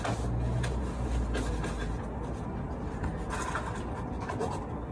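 Pen writing on paper forms laid on a counter: soft scratching of the pen, with a few light ticks as it touches down.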